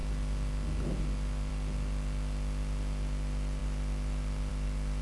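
Steady electrical mains hum with hiss from the recording chain, with a faint brief sound about a second in.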